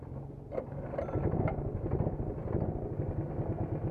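Go-kart engine running at idle, a rapid low pulsing that gets louder about a second in, with a few sharp clicks early on.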